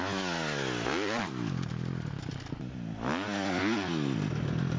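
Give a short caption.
KTM four-stroke motocross bike's single-cylinder engine under hard riding, revving up and dropping back again and again as the rider works the throttle and shifts. The engine sound breaks off briefly a few times.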